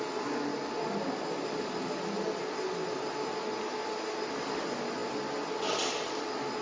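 Steady machine hum with a constant pitched drone, and a brief hiss about five and a half seconds in.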